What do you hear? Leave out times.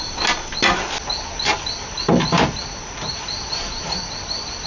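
Hammer striking a wooden post. A few scattered knocks come first.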